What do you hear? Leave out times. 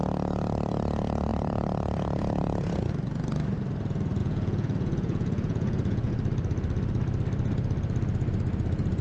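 A 212cc 6.5 hp Honda-clone single-cylinder four-stroke engine driving a homemade jet-boat jet unit runs loud and steady, its tone shifting a few times.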